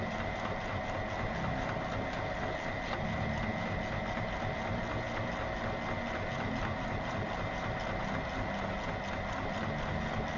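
Motor-driven meat grinder running empty, a steady mechanical hum with a high whine, its auger turning with nothing yet in the hopper.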